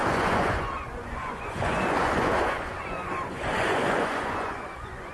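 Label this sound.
waves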